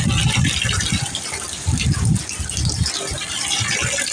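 Heavy rainstorm: a steady hiss of driving rain, with wind gusting across the microphone in uneven low rumbles.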